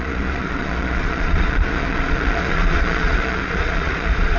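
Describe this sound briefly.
Kawasaki KLR650 single-cylinder four-stroke engine running steadily under way on a gravel road, with wind rushing over the microphone.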